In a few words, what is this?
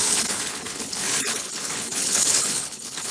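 LEGO pieces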